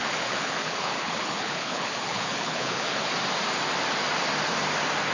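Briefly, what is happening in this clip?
A car driving through deep floodwater: a steady rush of water churned up by the wheels and sprayed against the car body.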